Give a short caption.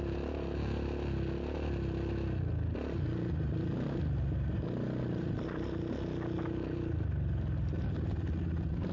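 Yamaha Raptor 700R sport quad's single-cylinder four-stroke engine running under throttle.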